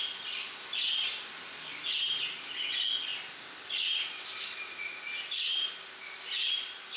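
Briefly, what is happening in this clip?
Kitchen knife cutting the eyes out of a peeled pineapple.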